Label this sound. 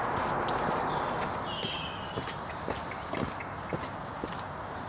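footsteps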